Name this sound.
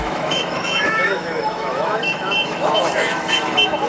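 horn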